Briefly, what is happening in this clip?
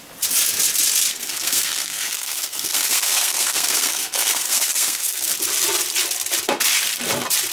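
Aluminium foil crinkling and rustling in irregular bursts as food is wrapped and handled, with a few sharp knocks.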